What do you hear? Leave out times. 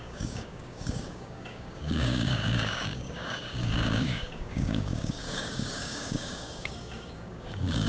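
Mixed-breed dog snoring loudly in its sleep.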